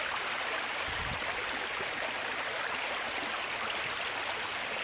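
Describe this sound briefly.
Shallow creek running over rocks: a steady rush of water that slowly grows louder, with a few low thumps now and then.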